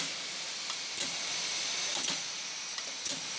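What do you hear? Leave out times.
Automatic soap bar wrapping machine running: a steady mechanical whir and hiss.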